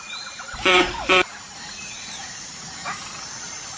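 Mallard duck quacking twice in quick succession about a second in, two short, loud, rasping quacks, followed by steady background noise with a few faint high chirps.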